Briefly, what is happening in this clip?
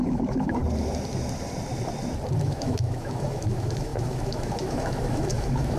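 Underwater ambience.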